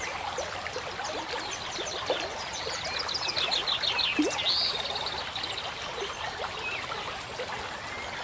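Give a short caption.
Steady running-stream ambience with a bird singing over it.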